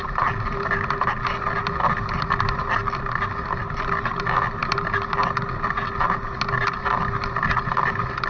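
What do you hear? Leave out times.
Mountain bike ridden uphill over rough grass, rattling and clicking with many small knocks over a constant rolling and wind noise, with a steady hum underneath.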